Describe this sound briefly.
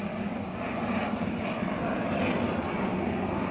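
Military jet aircraft flying overhead.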